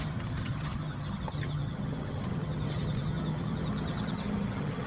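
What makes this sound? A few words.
engine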